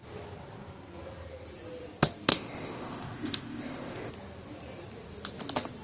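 Plastic felt-tip markers being set down one by one on paper over a cardboard box: sharp clicks and taps, the loudest two close together a little after one and a half seconds in, then a quick cluster of several near the end.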